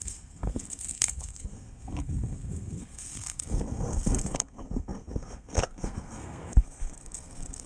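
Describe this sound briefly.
Dry beach scrub rustling, crackling and snapping as its twigs are pulled up by hand from the sand and gathered for kindling.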